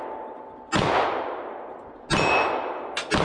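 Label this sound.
pistol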